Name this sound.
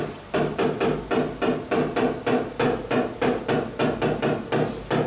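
marker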